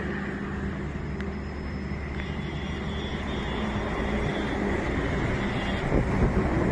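Motor-vehicle engine running steadily under a rumble of road and wind noise, getting a little louder in the last couple of seconds.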